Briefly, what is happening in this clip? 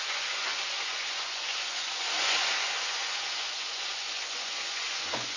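Fish pieces coated in salt and turmeric sizzling in hot mustard oil as they are slid one by one into a steel wok. The sizzle starts suddenly and swells again as more pieces go in.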